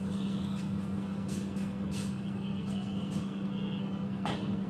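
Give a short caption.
Pool shot.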